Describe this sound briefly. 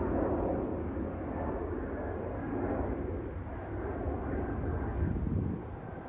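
Steady jet engine noise of a twin-engine Boeing 757 airliner on departure, a rumbling roar that swells and eases slightly as it climbs out.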